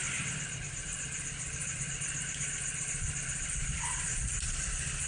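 A steady low rumble, like an engine running nearby, under a few small clicks of the KastKing Sharky III spinning reel's bail assembly being fitted by hand. The sharpest click comes at the very end.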